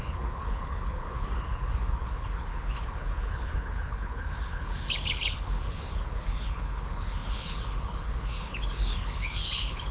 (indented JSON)
{
  "title": "Wiesenpark, Marzahn, Berlin - ambience near BVG depot, wind and birds",
  "date": "2015-05-23 18:00:00",
  "latitude": "52.55",
  "longitude": "13.58",
  "altitude": "49",
  "timezone": "Europe/Berlin"
}